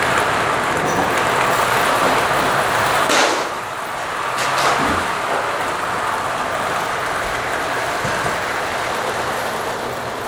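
Lionel Corporation Tinplate toy steam train running past on three-rail O gauge track: a steady whirring rumble of its motor and metal wheels on the rails, with two sharp clicks about three and a half and four and a half seconds in.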